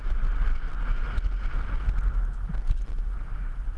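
Wind rumbling on the microphone of a helmet camera on a downhill mountain bike at speed, with tyre noise and small rattles from the bike running over a loose dirt trail.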